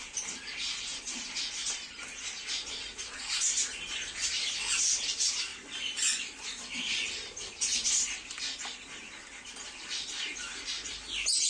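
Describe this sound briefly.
King quail (button quail) in a cage chirping: many short, high peeps scattered throughout.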